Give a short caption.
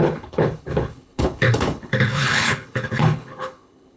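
Scoop scraping and knocking through loose substrate inside a wooden vivarium as the old bedding is cleared out: a run of sharp knocks and rustling scrapes.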